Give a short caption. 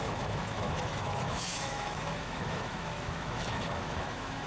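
Liebherr R974B crawler excavator's diesel engine running steadily while it loads a dump truck. Bucketloads of soil and stones clatter and rumble into the truck's steel dump body.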